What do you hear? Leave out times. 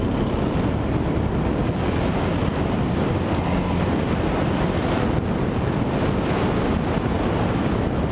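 Enduro dirt bike engine running at speed along a rough trail, heard through heavy wind buffeting on a bike-mounted camera microphone.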